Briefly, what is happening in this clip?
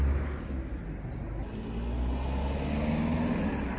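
Road traffic: cars passing on the street.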